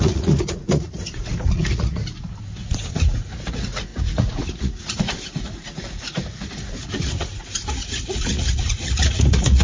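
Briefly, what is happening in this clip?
Wind buffeting the microphone on an open boat at sea.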